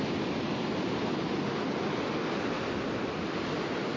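Rough ocean surf breaking and washing up the beach, a steady rush with no letup.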